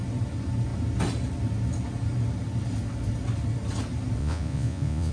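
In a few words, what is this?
hand tools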